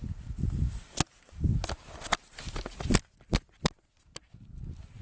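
Footsteps in powder snow, with irregular low rumbles and sharp clicks from a handheld camera moving as it records.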